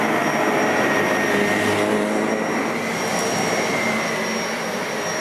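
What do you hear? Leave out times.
AEG Nimble bagless upright vacuum cleaner switched on in carpet mode, its suction motor and brush roll motor running steadily with a high whine as it vacuums the carpet.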